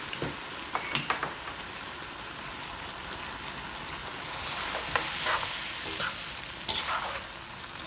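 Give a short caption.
Onions and bell peppers sizzling in a hot wok while a metal slotted spoon stirs them, with frequent clicks and scrapes of the spoon against the pan.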